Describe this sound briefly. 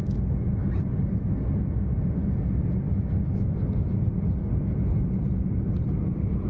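Cabin noise inside an N700-series Shinkansen running at speed: a steady low rumble, with a faint high steady tone above it and a few light ticks.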